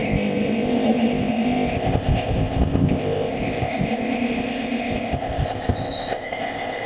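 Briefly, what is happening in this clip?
Racing pickup truck's V8 engine at full throttle, heard from inside the cabin. The pitch climbs through each gear and drops back at every shift or lift for a corner, again and again.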